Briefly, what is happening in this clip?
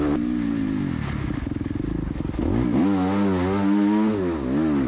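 Motocross bike engine, heard from on board, revving up and down again and again as the rider works the throttle around the track.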